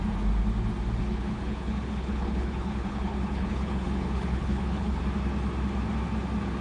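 Diesel railcar of a commuter train running under power as it pulls away from the platform: a deep, steady engine drone that grows louder about half a second in.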